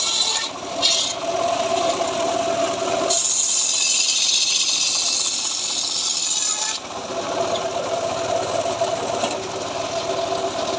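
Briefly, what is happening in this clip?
Large circular saw blade of a homemade sliding-table log saw running and cutting through hardwood logs, a steady mechanical running tone with rasping wood noise. The sound changes abruptly several times.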